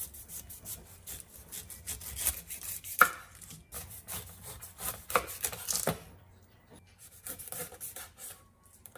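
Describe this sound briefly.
Chef's knife cutting a whole pineapple on a wooden cutting board: rasping strokes as the blade saws through the tough rind, with irregular sharp knocks of the blade against the board.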